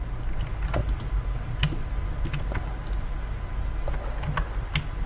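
Computer mouse clicks and keyboard key presses: scattered, irregular single clicks over a steady low hum, getting louder about four and a half seconds in.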